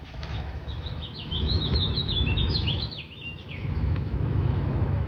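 A songbird singing a quick run of short high chirps that step downward in pitch, starting about a second in and ending around three and a half seconds in, over a steady low rumble.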